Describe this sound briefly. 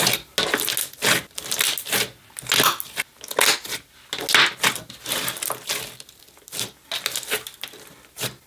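Thick slime, clear slime mixed with clay, paint and makeup, being kneaded, folded and stretched by hand, giving irregular sharp pops and crackles with softer squishes in between.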